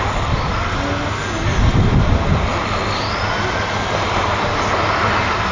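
Electric motors of radio-controlled racing trucks whining as they drive the circuit, the pitch rising and falling with throttle. A low rumble of wind on the microphone about one and a half seconds in.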